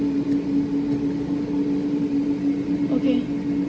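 Steady machine hum holding one constant low pitch, with a brief faint wavering sound about three seconds in.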